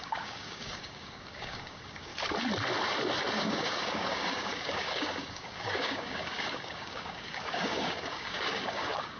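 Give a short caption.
Sea water splashing and sloshing around a person wading out into the shallows, with small waves lapping.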